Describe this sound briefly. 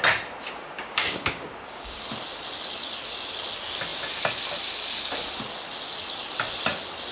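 Metal camp cookware being handled: a stainless steel pot set and lid unpacked and a frying pan set on a portable stove, giving a run of separate clinks and knocks.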